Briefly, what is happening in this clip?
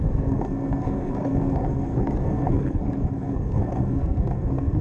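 Steady rumble of a bicycle riding on a paved path, with wind buffeting the camera's microphone.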